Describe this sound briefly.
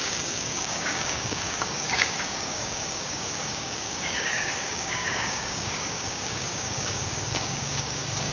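Steady high-pitched chorus of insects.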